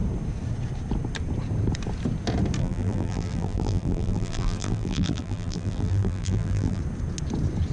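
Steady wind noise on the microphone with scattered clicks and knocks as a freshly caught speckled trout is handled and measured on a small boat's deck; the sharpest knock comes about five seconds in.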